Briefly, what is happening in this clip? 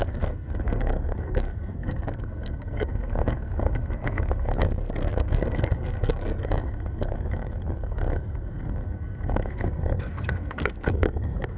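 Heavy, steady rumble of wind and road noise on a camera moving over rough asphalt. Many sharp rattling clicks run through it.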